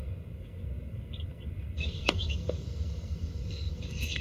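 Newly hatched chicken chicks peeping faintly, short high peeps here and there with a small flurry near the end, over a low steady hum; a couple of faint taps, the loudest about two seconds in.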